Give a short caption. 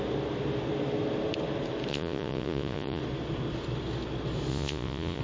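Car driving, heard from inside the cabin: a steady rumble of engine and tyres, with the engine note drifting gently up and down.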